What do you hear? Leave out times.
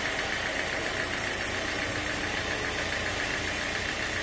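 Band sawmill running steadily, a constant machine drone and whir with no break.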